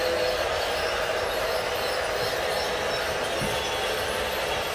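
Battery-powered G scale toy trains running on plastic track: a steady whir of small motors and wheels. A hum of a few steady tones stops about half a second in.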